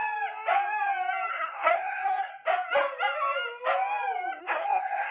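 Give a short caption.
Two huskies howling together in loud, wavering, overlapping calls that rise and fall in pitch.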